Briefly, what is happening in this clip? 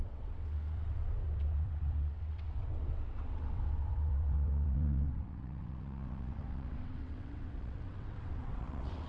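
Road traffic heard from alongside.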